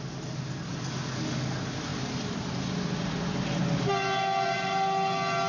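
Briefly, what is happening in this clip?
A freight train running through: the locomotive's steady drone grows louder as it approaches.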